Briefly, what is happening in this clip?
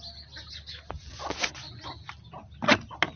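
Chickens clucking, fairly faint.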